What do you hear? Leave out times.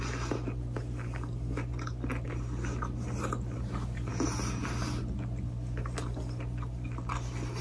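A person chewing a crunchy snack with the mouth closed, in a run of faint, irregular crunches.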